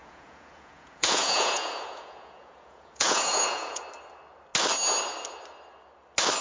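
Four shots from a Glock 26 9mm pistol, about a second and a half to two seconds apart. Each is answered by the clang of a hit on a 12-inch steel plate, which rings and fades over about a second.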